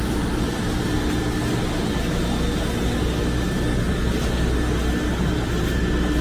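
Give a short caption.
Steady low mechanical hum with a constant droning tone over a low rumble.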